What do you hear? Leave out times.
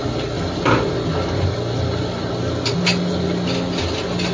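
Water boiling in the pot beneath a stainless-steel double-boiler bowl: a steady low rumble.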